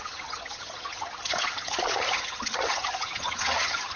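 A shallow stream trickling steadily, with a run of splashes from about one and a half seconds in, loudest near two seconds, as someone wades into the water and reaches into it.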